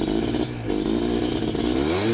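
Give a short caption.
Suzuki LT500R's 500cc single-cylinder two-stroke engine with an FMF Fatty expansion-chamber pipe, revving hard and falling back again and again as the quad is ridden through the gears.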